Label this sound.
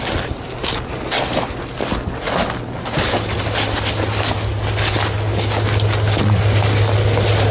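footsteps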